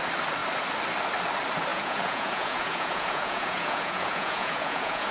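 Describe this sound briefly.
Small stream running over rocks, a steady, even rush of water.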